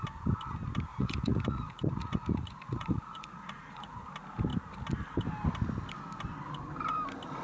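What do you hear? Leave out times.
A large flock of hooded cranes calling all at once: a steady, dense chorus of honking calls with no pause.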